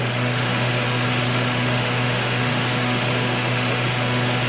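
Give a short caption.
Airbus A330 airliner in cruise, heard from inside the aircraft: a steady, even rush of airflow and engine noise over a steady low hum.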